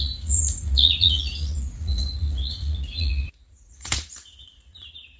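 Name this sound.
hand saw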